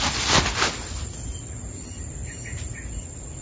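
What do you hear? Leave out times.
Steady high-pitched drone of insects in tropical forest.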